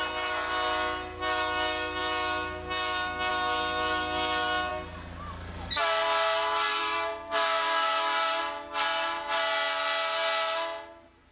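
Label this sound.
train horn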